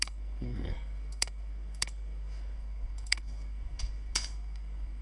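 Computer mouse clicking, six separate sharp clicks at uneven intervals, the last two close together near the end, over a steady low hum.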